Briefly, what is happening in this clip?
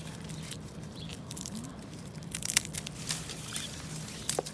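Dry bamboo stalks and leaf litter crackling and snapping as gloved hands push through and rummage among them: scattered crisp crunches.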